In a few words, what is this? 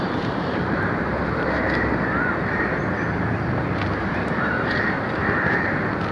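bird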